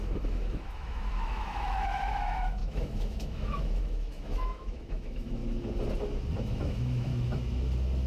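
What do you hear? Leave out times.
Race car's engine and road noise heard inside the bare, caged cabin at speed on track.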